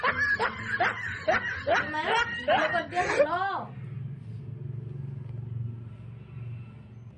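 A woman laughing in a quick run of short ha-ha pulses for about four seconds, the last ones rising in pitch. Then a faint low hum.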